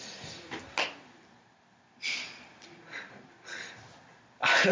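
A man laughing quietly under his breath: a few short breathy puffs, with a louder breathy burst near the end, and a couple of faint clicks in the first second.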